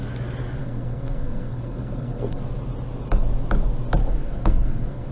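Typing on a tablet's touchscreen on-screen keyboard: light, irregular taps, sparse at first and quicker from about three seconds in.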